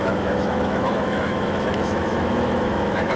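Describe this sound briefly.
Tour bus engine and road noise heard from inside the moving bus, a steady drone.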